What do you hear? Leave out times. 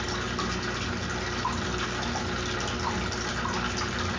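Saltwater aquarium's circulating water trickling and splashing steadily, with a steady low hum underneath and a few small drips and ticks scattered through.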